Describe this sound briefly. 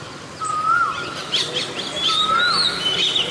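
Birds calling in trees.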